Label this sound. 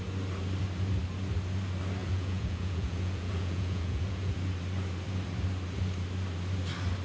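machine hum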